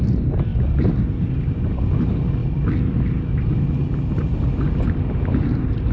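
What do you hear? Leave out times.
Grass-fire rig moving across rough pasture: its engine runs under heavy wind buffeting on the hood-mounted microphone, with scattered clicks and knocks.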